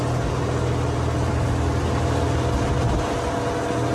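A motor idling with a steady low hum and a few faint steady tones above it, under an even hiss of rain. A brief louder sound comes about three seconds in.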